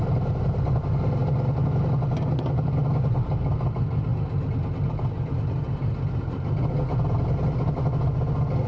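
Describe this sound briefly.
Jet boat's engine running under way.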